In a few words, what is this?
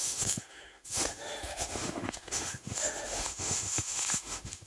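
footsteps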